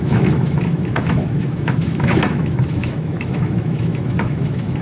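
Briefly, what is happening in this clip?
Riding inside a horse-drawn tram's wooden carriage: a steady low rumble of the wheels running on the rails, with scattered clicks, knocks and creaks from the carriage.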